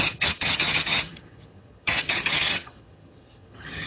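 CA glue activator sprayed onto a pen blank in short spritzes: a quick run of about four squirts, a pause of under a second, then about three more. The spray sets the medium CA glue holding the pen tube in the blank.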